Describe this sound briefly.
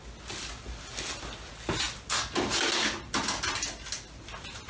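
Tools and metal being handled at a workbench: irregular sharp clicks and knocks, about a dozen, over a quiet background.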